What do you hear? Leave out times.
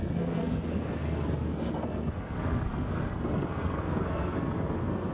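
Strong wind buffeting an outdoor camera microphone.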